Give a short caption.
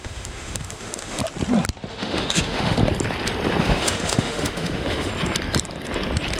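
Footsteps crunching through snow and brushing past branches, with the trap chain rattling, while a trapped beaver is carried.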